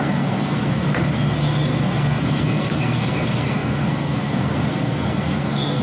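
Steady low background hum with three light clicks of a screwdriver being handled against metal parts, spaced about a second or more apart; faint high chirps near the end.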